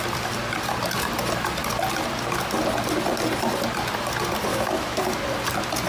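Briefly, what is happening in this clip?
Wire whisk beating wet cornbread batter in a stainless steel bowl: a steady, faint patter of quick small clicks and wet splashes as the wires churn the batter and tap the bowl.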